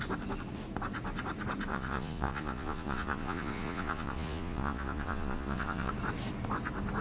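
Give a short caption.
A euro coin scraping the coating off a paper lottery scratch card in quick back-and-forth strokes, coming in several short runs with brief pauses between them.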